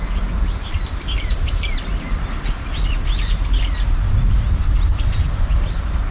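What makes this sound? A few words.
bird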